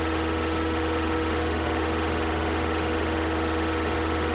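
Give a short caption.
Powered parachute's engine and propeller running steadily and loud in flight.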